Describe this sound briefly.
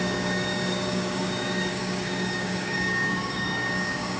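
KitchenAid stand mixer motor starting up.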